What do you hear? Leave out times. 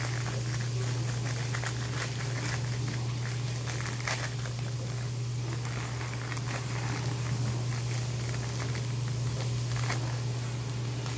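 Clear plastic bag of Lego Technic pieces crinkling as it is handled and opened, with small irregular crackles, over a steady low hum from a running dishwasher.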